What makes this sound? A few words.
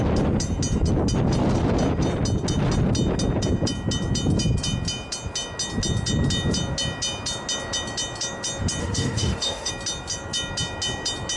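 crossing bell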